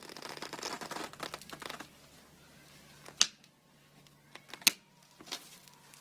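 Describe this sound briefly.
A metal-link tire chain with plastic arms being handled and fitted onto a car tire by gloved hands: irregular sharp clicks and clacks of links and plastic parts.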